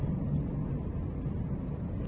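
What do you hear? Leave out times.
Steady low rumble of a car's engine and road noise, heard from inside the cabin while driving.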